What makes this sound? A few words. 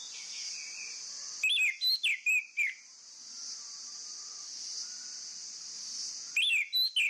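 thrush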